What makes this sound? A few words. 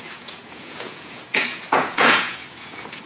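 cordless drill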